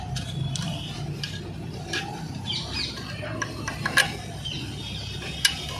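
Scattered light metal clicks and scrapes of a screwdriver prying at the brake shoe springs and adjuster of a drum brake, the sharpest clicks in the last few seconds.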